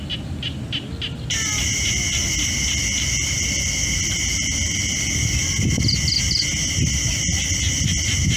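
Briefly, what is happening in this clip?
Mice scrabbling and knocking against a plastic bucket, with short repeated trains of rapid high chirping.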